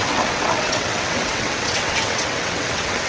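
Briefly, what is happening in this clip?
Steady tropical-storm downpour: heavy, wind-driven rain falling without a break.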